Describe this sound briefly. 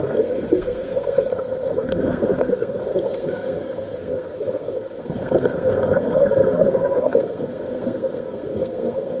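Underwater recording of scuba divers breathing out through their regulators.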